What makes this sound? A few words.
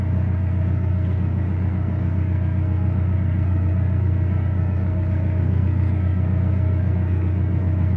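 boat engine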